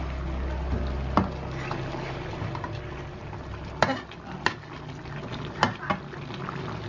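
Metal spatula stirring cooked chicken feet and carrots in a wok, with about six sharp clinks of metal against the pan over a faint sizzle of the sauce.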